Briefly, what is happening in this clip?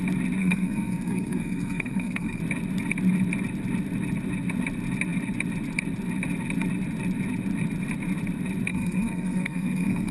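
Wheeled dog rig rolling fast over hard wet beach sand behind a four-dog team, heard from a camera mounted on the rig: a continuous, loud rumble that holds steady throughout.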